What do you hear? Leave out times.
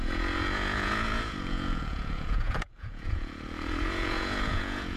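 Dirt bike engine revving up and down as the throttle opens and closes on a rough wooded trail, its pitch rising and falling over and over. Knocks and rattling from the bike over the bumps, with several brief cut-offs as the throttle is chopped.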